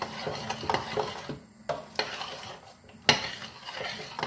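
A utensil stirring a thick cheesecake filling cooking in a stainless steel pot, scraping and knocking irregularly against the pot's sides and bottom, with one sharper knock about three seconds in.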